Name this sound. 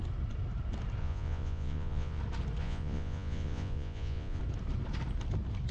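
wind noise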